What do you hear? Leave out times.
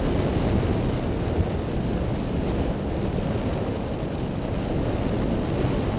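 Airflow rushing and buffeting over the microphone of an RC model plane's onboard camera in flight, a loud, steady rumble.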